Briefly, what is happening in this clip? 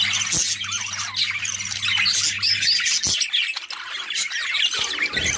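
A colony of many budgerigars calling at once, a dense, continuous chatter of chirps.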